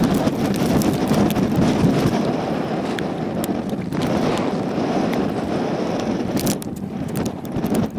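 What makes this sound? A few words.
wind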